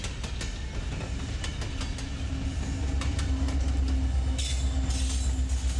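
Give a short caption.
Freight train of coal gondolas rolling past close by, its wheels clicking over the rail joints.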